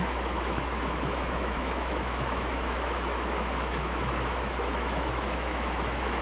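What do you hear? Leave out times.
A small stream rushing over rocks in a shallow riffle, a steady, even wash of water.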